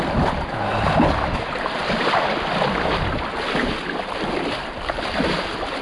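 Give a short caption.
Small Baltic Sea waves washing in the shallows, with wind gusting on the microphone.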